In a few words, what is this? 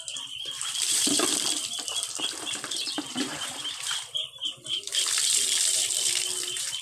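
water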